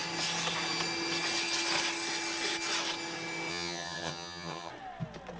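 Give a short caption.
Small handheld electric vacuum cleaner switched on, its motor whining steadily at a constant pitch.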